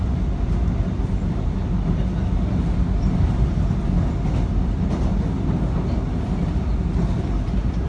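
Seoul subway train running at speed across a steel truss bridge, heard from inside the car: a loud, steady, deep rumble of wheels and rails.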